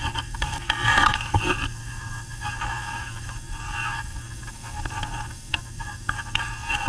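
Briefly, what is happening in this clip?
Wind rumble and scraping, knocking handling noise on a camera carried by a tandem paraglider crew during the launch run and takeoff.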